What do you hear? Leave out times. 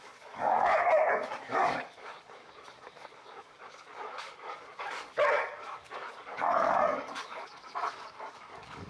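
A dog barking in short bursts, several times.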